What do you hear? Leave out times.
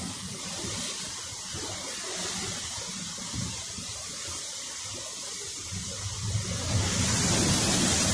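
Heavy storm surf surging and breaking against a seafront building, a continuous rush of churning water and spray.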